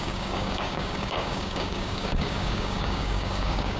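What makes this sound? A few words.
aircraft engine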